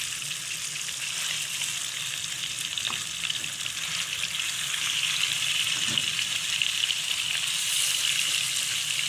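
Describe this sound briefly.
Chicken pieces sizzling and crackling in hot ghee in a kadhai as more pieces are laid in.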